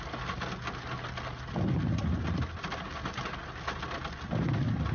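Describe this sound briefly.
Windshield wipers of a Peugeot 408 sweeping on an intermittent setting, heard from inside the car.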